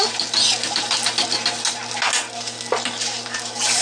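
A metal fork stirring and scraping beaten eggs in a ceramic-coated frying pan, with scattered light clicks and taps against the pan over a faint sizzle.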